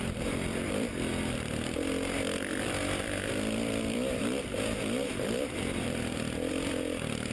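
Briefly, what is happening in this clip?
Dirt bike engine heard close from the rider's helmet.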